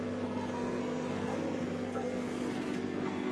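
Engine of road-paving machinery running with a steady, even drone while fresh asphalt is being laid.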